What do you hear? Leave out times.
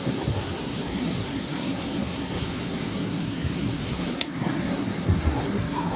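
Steady wash of small waves on a sandy beach, with wind rumbling on the microphone.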